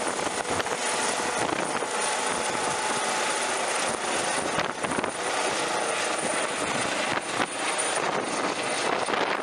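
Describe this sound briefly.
Airbus H135 helicopter climbing away overhead after lift-off: steady turbine and rotor noise with a thin, steady high whine.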